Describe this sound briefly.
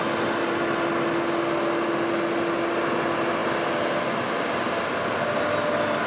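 Container gantry crane at work lowering a container onto a barge: steady machinery noise with a motor hum that wavers slightly in pitch.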